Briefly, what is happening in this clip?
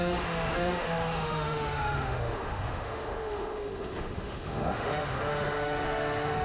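Small two-stroke engine of a Go-ped stand-up gas scooter running under throttle while ridden.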